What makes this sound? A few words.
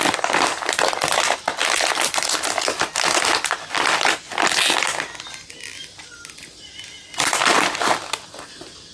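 snack bag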